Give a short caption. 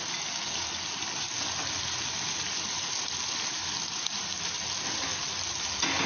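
Chicken and masala sauce sizzling in a pot on the stove, a steady frying hiss.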